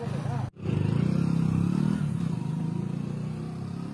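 A motorcycle engine running with a fast, even beat, starting abruptly just under a second in and gradually fading toward the end.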